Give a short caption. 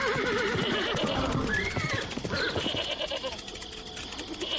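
A cow mooing.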